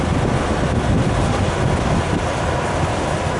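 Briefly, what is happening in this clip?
Diesel engine of a motor grader with a front snow plough, running as it clears snow from the road and growing steadily louder as it approaches.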